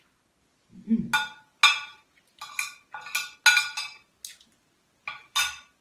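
Metal spoon and fork clinking against a plate in a quick, uneven series of sharp clinks while eating. A short low hum of voice comes about half a second in.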